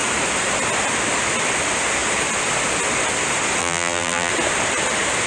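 Small mountain waterfall splashing steadily into its plunge pool, an even rushing of falling water close by.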